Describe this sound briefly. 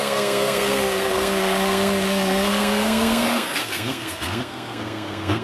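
Diesel Dodge Ram pulling truck at full throttle, dragging a weight-transfer sled.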